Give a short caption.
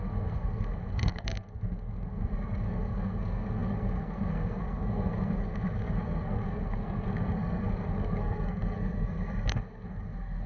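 Wind rushing over a bike-mounted action camera's microphone and the hum of road bike tyres on asphalt, riding at speed in a racing pack.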